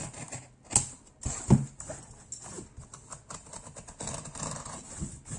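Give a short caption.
A utility knife cutting the packing tape on a small cardboard box, and the box being handled and its flaps pulled open: many irregular clicks and short scrapes with cardboard rustling between them.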